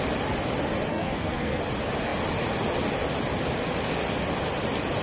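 Floodwater torrent rushing and churning along a street channel: a steady, loud noise of fast, heavy water. The sound drops out for an instant near the end.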